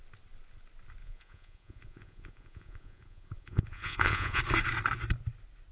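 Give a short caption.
Mountain bike rolling over a leaf-covered gravel trail, heard through a handlebar-mounted action camera: a low rumble of tyres and wind on the camera, with frequent small rattles and clicks.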